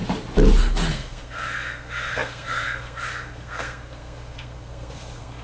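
A single sharp thump about half a second in, then a faint run of about seven short, harsh, evenly spaced calls between one and a half and three and a half seconds in.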